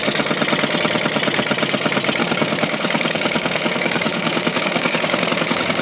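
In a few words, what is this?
leaf blower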